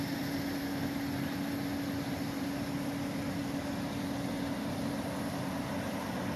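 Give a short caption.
Gleaner M2 combine running steadily while harvesting corn, its engine and threshing machinery giving a constant drone.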